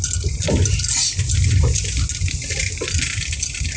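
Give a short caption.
Cabin noise of a Chevrolet Tavera driving over a rough, broken road: a low, uneven rumble from the tyres and suspension with scattered bumps and knocks from underneath.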